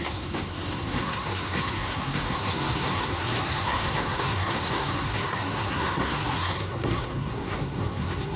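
Tomato sauce poured into a hot frying pan of sautéed onions and stirred in with a wooden spatula: a steady sizzle that softens about six and a half seconds in, over a low steady hum.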